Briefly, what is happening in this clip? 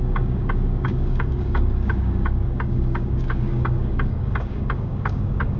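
Mercedes Actros 1851 truck's straight-six diesel and road noise droning steadily inside the cab at motorway speed. Over it.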